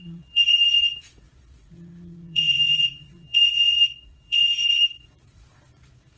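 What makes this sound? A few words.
fire alarm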